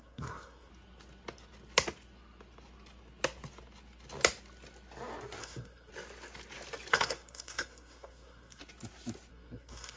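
Cardboard packaging being handled: irregular knocks, taps and scrapes as the box lid and insert are moved, with brief rustling of plastic wrap.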